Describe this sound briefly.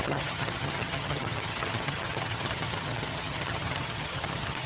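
Steady hiss and scattered crackle of an old 1950s film soundtrack, with a low steady hum underneath.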